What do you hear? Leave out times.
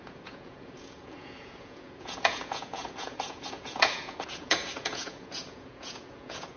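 A small metal hand tool clicking and clinking against a fastener under a motorcycle's rear fender.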